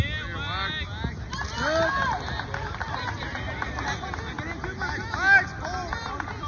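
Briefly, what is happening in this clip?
Distant shouts and calls of players and spectators across an outdoor lacrosse field.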